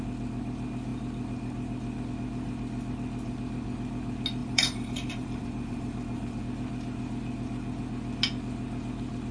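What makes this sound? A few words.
machine hum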